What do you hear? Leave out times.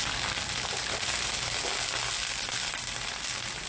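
Food sizzling in hot oil in a frying pan.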